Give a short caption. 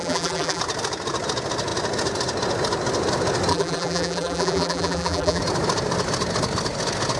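Class 50 diesel locomotive's English Electric V16 engine working as it hauls a train of coaches past, with the coach wheels clicking steadily over the rail joints.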